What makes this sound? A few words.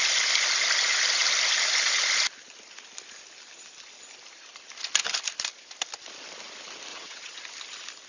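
stream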